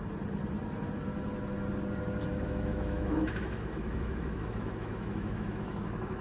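Hitachi top-loading washing machine running noisily: a steady motor whine over a low rumble, with a brief louder knock about three seconds in, after which the whine drops away. This is the machine's occasional bout of noise.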